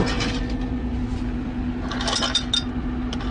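Ice cubes clinking as they are scooped and tipped into a cup, in short clattering clusters in the second half, over a steady low appliance hum.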